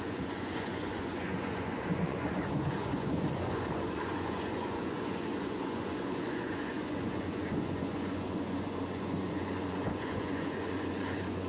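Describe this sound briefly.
Passenger train running, heard from inside an open-windowed carriage: the steady noise of wheels on the rails and the carriage rattling, over a constant low hum.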